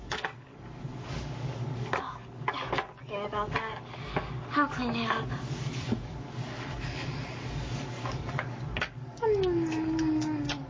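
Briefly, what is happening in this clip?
Hard plastic Littlest Pet Shop figurines and small toy pieces clicking and clattering on a hard tabletop as they are handled: many separate sharp clicks.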